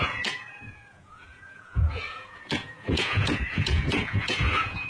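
Circuit breakers in a home electrical panel being flipped by hand: one sharp click, then a quick run of about seven clicks a couple of seconds later.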